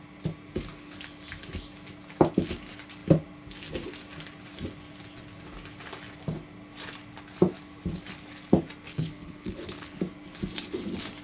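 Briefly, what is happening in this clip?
Small plastic bags crinkling as they are handled, with irregular light clicks and taps as bagged metal tripod screw adapters are set down on a table.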